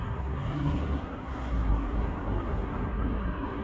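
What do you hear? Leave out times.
Road traffic on a busy street: cars and heavier vehicles pass one after another.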